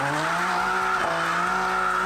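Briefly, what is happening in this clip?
A car doing a burnout: after a few short blips.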